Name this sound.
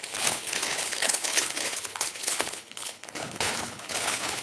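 plastic packet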